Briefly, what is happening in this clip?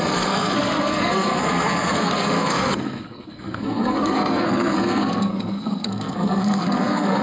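Electric motor and gear drivetrain of a 1/10-scale RC crawler on an SCX10 II-type chassis, running with a steady, wavering mechanical whir.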